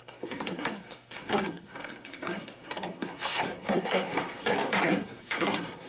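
Plastic refrigerator drain pan being slid in under the refrigerator, with a series of faint knocks, scrapes and clicks as it bumps and slides against the cabinet frame.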